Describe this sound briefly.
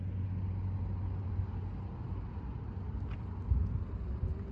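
Steady low rumble of a motor vehicle.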